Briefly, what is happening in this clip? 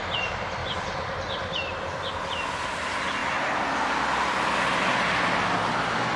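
Heavy trucks driving past on an open road, engines and tyres.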